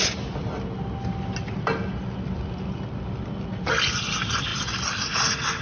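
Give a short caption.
Espresso machine steam wand frothing milk in a stainless pitcher: a steady hiss over a low machine hum.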